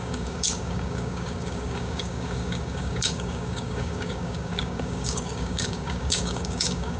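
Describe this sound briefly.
Close-miked eating sounds: chewing with sharp, scattered mouth clicks and smacks.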